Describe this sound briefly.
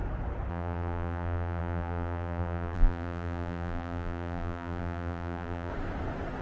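Steady cabin noise of a Boeing 737 MAX 8 at cruise altitude, heard from inside the cabin.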